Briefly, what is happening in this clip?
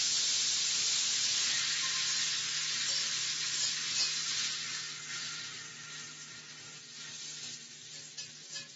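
Sauced spaghetti dropped into hot oil in a stainless steel skillet: a loud sizzle that starts at once and slowly dies down. Metal tongs and the other pan clink against the skillet now and then as the pasta is spread out.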